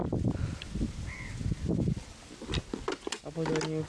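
Low rumbling knocks from a handheld camera being moved about, with a few sharp clicks, then a person's voice holding a long, steady note from near the end.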